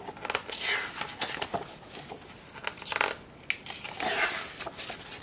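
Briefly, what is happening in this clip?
Pages of a picture book being turned and handled.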